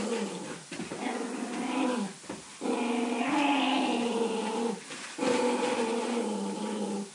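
A Doberman puppy and a miniature pinscher growling in play while tugging over a sock: four long growls with short breaks between them.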